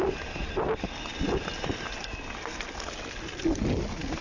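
Focus Jam2 electric mountain bike ridden down a rough trail: wind rumbling on the action camera's microphone, with sharp knocks and rattles from the bike over bumps.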